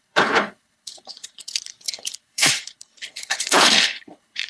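A decorated stick being snapped and broken: several sharp cracks with small crackling between them, the loudest about three and a half seconds in.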